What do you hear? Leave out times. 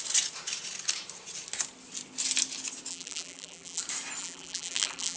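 African grey parrot tearing and chewing a crumpled paper toy with its beak: irregular crackling and rustling of paper with scattered clicks.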